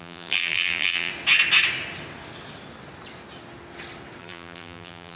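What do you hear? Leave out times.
A bird calling.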